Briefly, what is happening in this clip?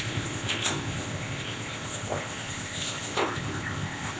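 Steady hiss of rain and wind in a storm.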